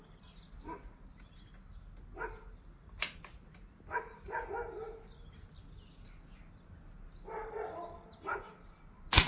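A P10 PCP air rifle fires one sharp shot about nine seconds in, the loudest sound here, with a smaller sharp click about two and a half seconds in. A dog barks several short times in between.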